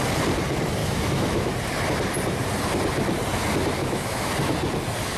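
Class 377 Electrostar electric multiple unit running past close by: a loud, steady noise of wheels on the rails.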